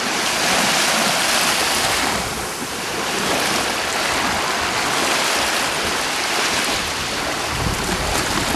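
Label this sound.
waves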